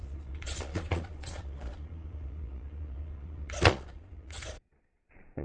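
RC lowrider truck hopping on its servo-driven suspension: a steady low hum with a run of sharp knocks and clacks as the wheels and body come down on the table, the loudest about four seconds in. The sound cuts off suddenly near the end.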